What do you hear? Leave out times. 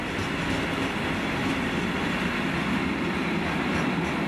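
Freight train of hooded steel-coil wagons rolling past at close range, a steady loud rolling noise with fast clicking of wheels over rail joints.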